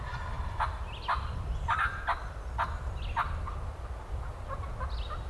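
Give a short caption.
Wild turkey gobblers gobbling in the woods: several gobbles.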